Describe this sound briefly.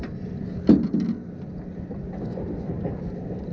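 Rope hauled in hand over hand over the side of an aluminium boat.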